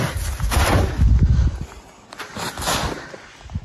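Footsteps crunching in snow, with a few short crunches about a second in and again near three seconds, and small knocks in between.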